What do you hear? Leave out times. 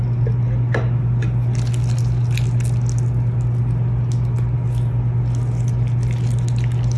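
Slime being stretched, folded and squeezed by hand, giving scattered small wet clicks and squelches.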